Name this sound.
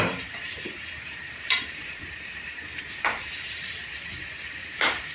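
cookware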